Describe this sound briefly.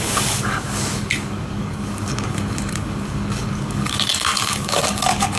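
Spiny sea urchin shell cracking under the teeth as it is bitten open: a few faint clicks.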